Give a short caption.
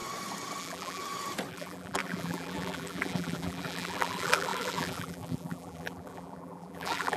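New Bright toy remote-control car's electric drive motor and gears whining in a steady high tone, stopping and starting again several times.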